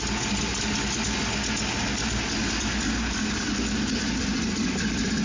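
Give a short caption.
Ford 351 Windsor V8, bored and stroked to 427 cubic inches with a four-barrel carburettor, starting at once and settling into a steady idle.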